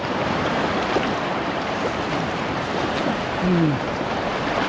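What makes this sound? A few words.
river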